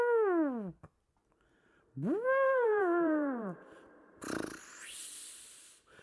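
A cat meowing: two long, drawn-out meows, each rising and then falling in pitch, the second starting about two seconds after the first. A breathy burst follows near the end.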